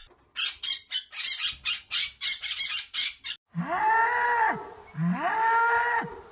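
A scarlet macaw squawking, about a dozen short calls in quick succession over three seconds. Then, from about three and a half seconds in, a bovine lowing: three long moos in a row, each rising and then falling in pitch.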